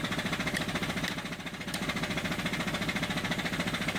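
Antique Bumsted and Chandler high-speed steam engine running on steam at about half throttle, around 300 RPM, driving a Johnson & Phillips dynamo. It gives a rapid, even beat.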